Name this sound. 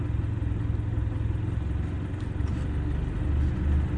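car engine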